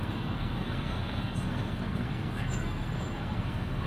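Steady low outdoor background rumble of distant traffic.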